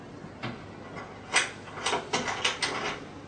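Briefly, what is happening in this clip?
Hands working on a Wilesco D24 toy steam engine, making scattered clicks and taps.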